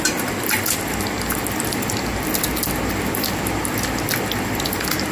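Thick mushroom masala sliding out of a nonstick pan into a steel bowl: faint wet squelching with scattered small clicks over a steady low room noise.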